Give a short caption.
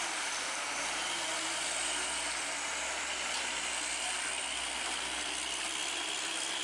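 Diesel engine of a container truck running at low speed as it pulls a shipping container past, under a steady hiss.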